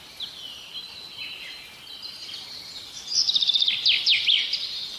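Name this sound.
sparrow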